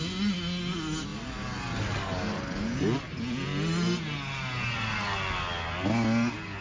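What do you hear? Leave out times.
Youth dirt bike engines revving as riders come past one after another, the pitch climbing and dropping again and again with the throttle.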